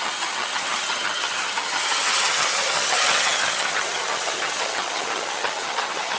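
Old wooden belt-driven threshing machine running and threshing straw: a steady whirring rush of the drum with straw and chaff rattling through, a little louder about one and a half to two and a half seconds in.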